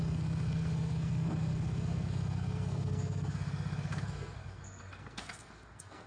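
Piaggio scooter engine idling with an even pulse, running on a newly fitted replacement battery after the old one went flat. About four and a half seconds in it stops, and a few clicks and knocks follow.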